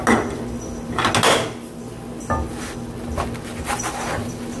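A spatula knocking and scraping against a cast iron skillet: a few short clatters, the loudest about one and a half seconds in, over a faint steady hum.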